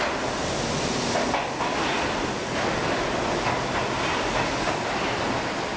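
New York City subway train pulling into the station alongside the platform: a loud, steady rush of steel wheels on the rails, with a few sharp clanks as the cars pass.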